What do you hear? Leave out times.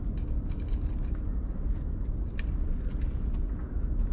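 Wind buffeting an action camera's microphone, a steady low rumble that flutters in strength, with a few faint high ticks over it.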